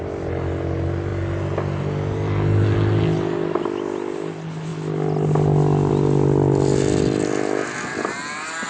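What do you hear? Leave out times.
Radio-controlled model airplane engine and propeller running in flight.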